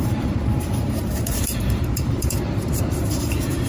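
Light clicks and taps of a plastic oil filter housing cap being handled on the engine, with one sharp click about one and a half seconds in and a few more shortly after, over a steady low background rumble.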